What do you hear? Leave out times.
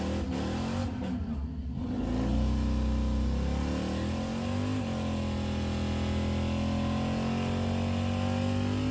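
Engine heard from inside a truck's cab, rising and falling in pitch as it drives along.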